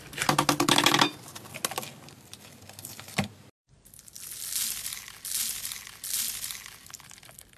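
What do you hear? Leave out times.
Slime being worked by hand in a bowl.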